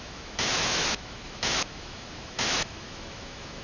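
Old television's static hiss: a faint steady hiss broken by three louder bursts of static, the first about half a second in and the longest, two shorter ones near the end.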